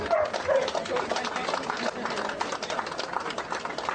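Crowd clapping, with voices in the crowd, and a dog barking three short times in the first second or so.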